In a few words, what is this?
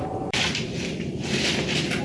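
airplane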